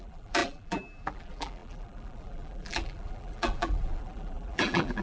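Metal tongs and a pot lid clinking against a cooking pot as lobsters are put into boiling water. There are about eight sharp clinks, one of them ringing briefly about half a second in.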